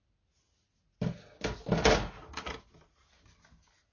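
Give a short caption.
Objects being handled close to the microphone.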